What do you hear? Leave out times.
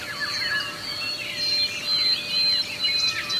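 Many birds singing at once: a dense chorus of chirps and rapid trills, with a faint steady tone underneath.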